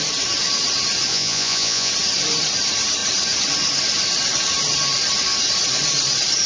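Sleeve labeling machine and bottle conveyors running steadily, a constant high hiss with a thin steady whine above it.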